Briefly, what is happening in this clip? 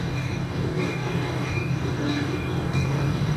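Diesel locomotive engine running as it leads a passenger train slowly toward the listener.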